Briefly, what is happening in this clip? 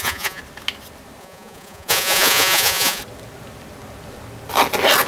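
Bubble wrap and plastic packaging crinkling and rustling as an item is unwrapped by hand, in several short bouts with quiet gaps between.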